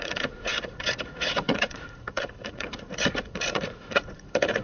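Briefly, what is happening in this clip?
Small ratchet with a 7mm socket clicking as a bolt is loosened and spun out, a run of short, irregular clicks.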